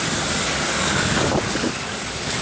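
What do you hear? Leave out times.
Steady rush of creek water spilling over sandstone into a rock pool, mixed with wind on the microphone.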